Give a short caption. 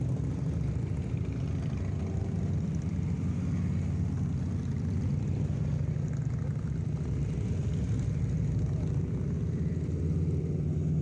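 A long line of motorcycles riding past one after another, their engines running in a steady low rumble that never lets up.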